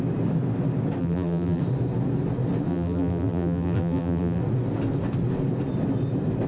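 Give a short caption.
Class 101 diesel multiple unit running, heard from the driver's cab: a steady drone from its underfloor diesel engines with the wheels running on the rails.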